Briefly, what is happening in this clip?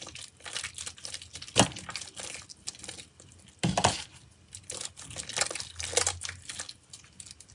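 Homemade glue-and-detergent slime, still sticky, being kneaded and pulled apart by hand: a faint, irregular run of wet crackles and little pops, with a couple of louder sharp snaps.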